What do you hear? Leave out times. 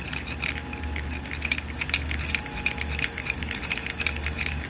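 Threaded steel screw of a C-clamp turning in its metal frame as the T-handle is spun by hand, giving faint, irregular small clicks and ticks. The threads run smoothly, without grinding.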